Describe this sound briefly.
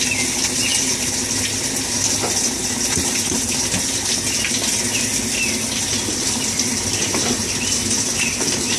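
Kenmore Series 90 top-loading washing machine filling its tub with water: a steady rush of water over a faint motor hum.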